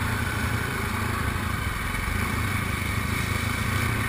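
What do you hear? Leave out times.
ATV engine running steadily as the quad rides along a muddy dirt track, heard on board the machine.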